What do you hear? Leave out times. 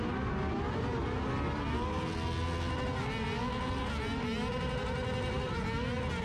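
Motorcycle engines revved hard again and again, their pitch rising and falling without a break, as a motorcycle's rear tyre is spun in a smoking burnout.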